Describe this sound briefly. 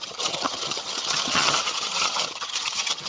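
Plastic instant-noodle packets crinkling and rustling as hands rummage through a box full of them and pick packets out.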